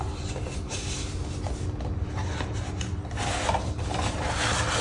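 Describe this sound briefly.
Cardboard watch box being handled and opened.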